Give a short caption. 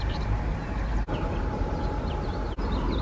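Small birds chirping in quick short high notes over a steady low rumble.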